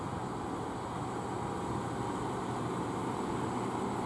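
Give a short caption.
Case IH Quadtrac 620's six-cylinder Cummins diesel running under load as the tracked tractor pulls a Horsch Tiger disc cultivator through stubble, with the clatter of tracks and discs in the soil.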